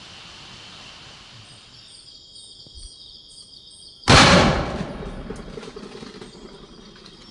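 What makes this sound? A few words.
gunshot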